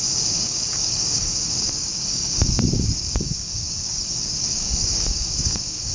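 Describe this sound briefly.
Dense chorus of cicadas shrilling, a steady high hiss without pauses.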